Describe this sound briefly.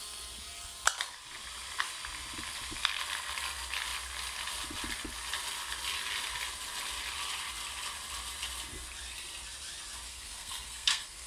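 Small plastic DC gearmotors of a Raspberry Pi differential-drive robot running with a steady gritty whirr. A few sharp clicks or knocks stand out.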